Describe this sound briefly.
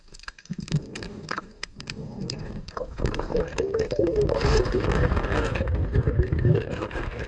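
Water sloshing and gurgling around a snorkeller's camera, with many scattered clicks and knocks.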